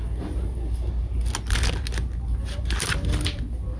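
Plastic packaging being handled: a few clicks and rustles, one cluster about one and a half seconds in and another near three seconds, over a steady low store hum.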